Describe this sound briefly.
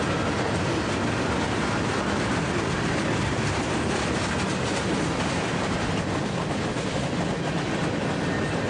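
Freight cars of a CN train rolling past at about 22 mph: a steady rumble of steel wheels on rail with clicking over the rail joints. A faint high-pitched wheel squeal runs through it.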